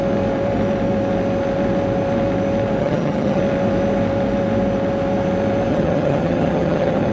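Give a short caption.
Cat 140G motor grader's diesel engine running steadily while the grader travels along a sealed road, heard from the cab. A constant whine sits over the engine drone.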